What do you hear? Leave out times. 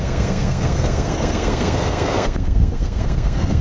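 NJ Transit express train of multilevel coaches passing at speed.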